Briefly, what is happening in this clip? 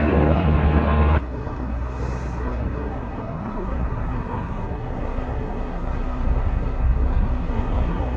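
Helicopters flying overhead: a steady rotor and turbine drone with a heavy low rumble.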